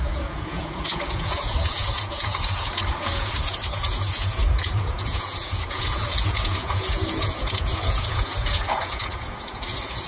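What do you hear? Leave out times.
Aerosol can of black spray paint hissing in repeated bursts with short pauses, as a metal furniture frame is coated.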